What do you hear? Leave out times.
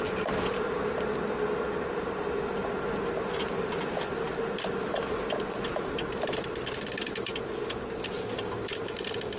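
Car engine and road noise heard from inside the cabin.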